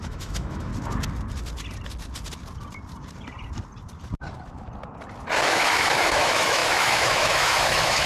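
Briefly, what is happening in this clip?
Clippings and leaves rustle as they are gathered by hand off the lawn.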